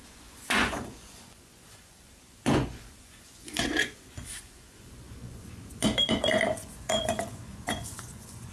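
Wine corks dropped one by one into an empty glass jar, each landing with a knock and a short glassy ring, about eight in quick succession in the second half. Two sharper knocks come earlier.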